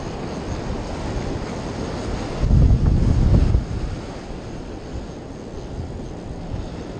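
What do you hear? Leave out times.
Wind buffeting the microphone over surf washing onto the beach.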